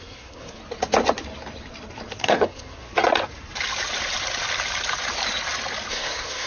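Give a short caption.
A cleaver chopping through raw chicken on a wooden cutting board.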